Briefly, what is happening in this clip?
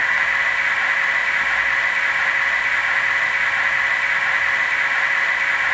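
Digitrax DZN144 DCC sound decoder in a KATO N-scale 115 series model train, playing a standing electric train's idle sound through the model's small built-in speaker: a steady hiss with a constant hum.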